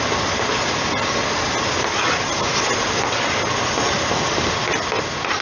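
Chef's knife scraping chopped onions and scallions off a cutting board into a pot, with a few sharp taps of the blade against the board, over a steady rushing noise.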